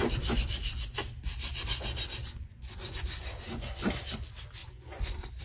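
A small hand brush scrubbing loose rust off an old open-end wrench in quick back-and-forth strokes, several a second, with brief pauses about two and a half and three and a half seconds in. This is a first cleaning pass before the tool goes into a rust-removal soak.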